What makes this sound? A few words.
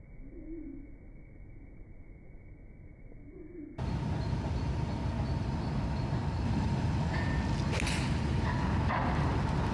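golf shot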